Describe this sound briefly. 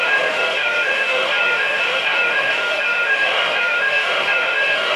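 O-gauge model freight train rolling past on three-rail track: a steady, loud whir of wheels and motors with a constant high whine.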